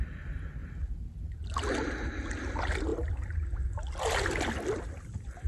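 Someone wading through shallow lake water: two splashing, swishing surges of water about two seconds apart, over a low steady rumble.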